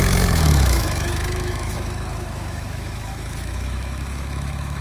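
Military jeep's engine coming down off a rev, its note falling and fading about a second in, then running at a steady low idle.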